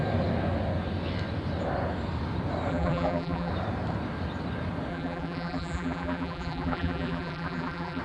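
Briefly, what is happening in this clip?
Airliner flying over.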